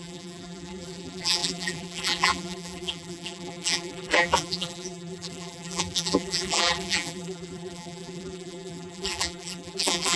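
Trading cards being handled at a table: irregular soft clicks and snaps as cards are sorted in hand, over a faint steady hum.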